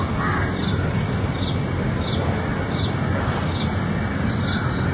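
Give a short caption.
Outdoor ambience.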